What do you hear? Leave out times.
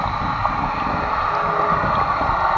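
Muffled underwater noise picked up by a camera held beneath the river surface: a steady low rumble with occasional bubbling.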